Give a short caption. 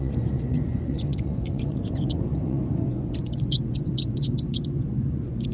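Clusters of short, high squeaks and chirps from a video for cats playing through a smartphone's small speaker, over a steady low hum.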